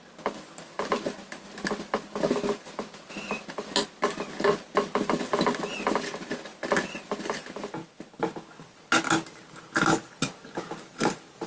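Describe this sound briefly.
Irregular small clicks, taps and scrapes of hands wiring an electrical switch board: a wire being handled and terminal screws on plastic switches being turned with a small screwdriver.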